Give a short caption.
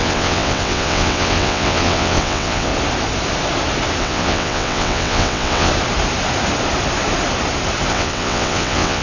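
Gusty wind buffeting the microphone.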